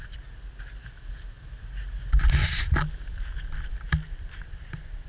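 Wind buffeting the microphone: a steady low rumble, with a louder blast about two seconds in and a few sharp knocks after it.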